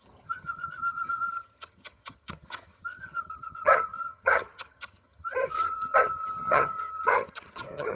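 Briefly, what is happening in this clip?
Briard dogs, a mother and her litter of puppies, whining and yipping.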